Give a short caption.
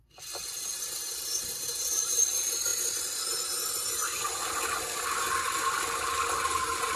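Water swirling and churning in a tall glass as a magnetic stirrer spins a whirlpool vortex down toward the stir bar, with a steady tone under the churning.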